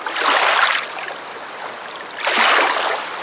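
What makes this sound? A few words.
water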